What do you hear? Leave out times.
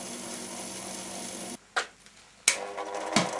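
Bench grinder running steadily.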